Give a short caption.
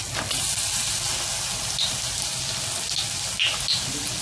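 Batter fritters frying in hot oil in a pan: a steady sizzle with frequent sharp crackles and pops.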